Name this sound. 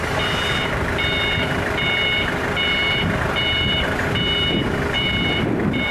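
backup alarm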